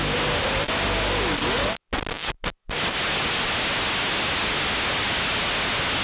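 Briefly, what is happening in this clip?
Loud, even static hiss from an analog FPV video link's audio channel, the quadcopter down and disarmed in the grass with a weak signal.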